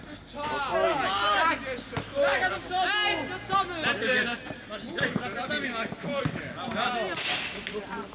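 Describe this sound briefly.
Youth football players and touchline spectators shouting and calling across the pitch.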